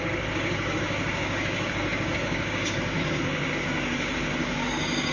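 Diesel engine of an ACE mobile crane running steadily at low speed, with a single short click about two and a half seconds in.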